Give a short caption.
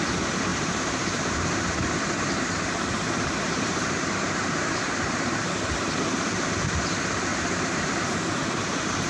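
Steady background hiss, even throughout, with a few faint low knocks.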